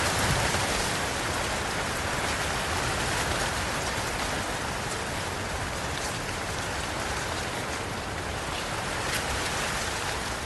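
Steady, even background hiss of an outdoor field recording, with no distinct events, fading out near the end.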